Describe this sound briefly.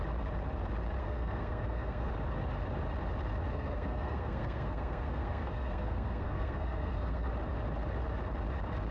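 Engine of a winged dirt-track race car running at speed, heard from the onboard camera as a loud, steady drone mixed with wind rush, with no clear changes in pitch.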